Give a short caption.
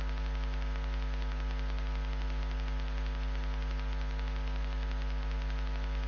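Steady electrical mains hum, a low buzz with a row of higher overtones over faint hiss.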